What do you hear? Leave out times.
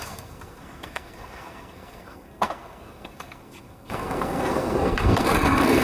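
Skateboard wheels rolling on concrete, with sharp clacks from the board popping and landing on tricks.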